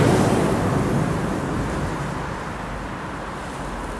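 Red firework flare burning with a steady rushing hiss, growing gradually fainter.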